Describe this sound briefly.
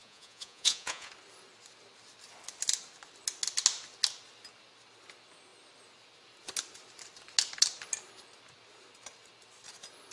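Kitchen knife scraping the seeds and core out of hard raw quince halves: short scratchy scrapes and clicks in irregular clusters, a few at a time with pauses between.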